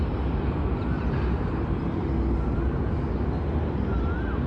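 Steady low rumble of distant road traffic, with a bird's short rising-and-falling call repeated about every second and a half.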